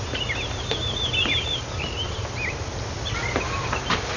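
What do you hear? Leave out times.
Small birds chirping in short, quick, curling calls, in two bursts, over a steady low outdoor rumble, with a few faint footsteps on a paved path.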